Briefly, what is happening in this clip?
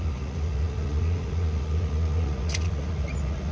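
Steady low rumble inside the cabin of a Bombardier CRJ900 jet rolling on the ground with its engines running.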